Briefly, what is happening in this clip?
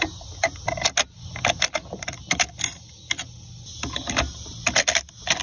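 Metallic clicks of .303 cartridges being pressed from stripper clips into a Lee-Enfield No. 4 rifle's magazine and the bolt being worked, over a steady buzz of cicadas.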